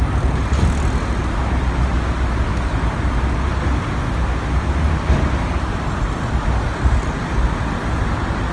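Steady low rumble of road traffic, with no distinct event standing out.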